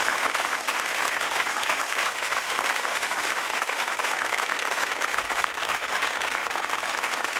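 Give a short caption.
A concert audience applauding, dense and steady throughout.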